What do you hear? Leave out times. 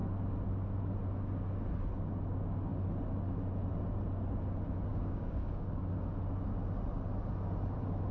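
Mazda MX-5 Miata (NA8C) 1.8-litre four-cylinder engine running at a steady cruise, with tyre and road noise heard from inside the car. It holds a constant pitch with no revving or gear changes, and a few faint ticks come through now and then.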